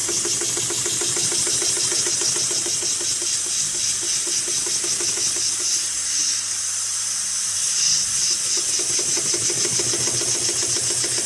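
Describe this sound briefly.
HighTex 733CS extra-heavy-duty walking-foot industrial sewing machine stitching through thick polyester webbing sling in three runs, with a rapid rhythmic clatter.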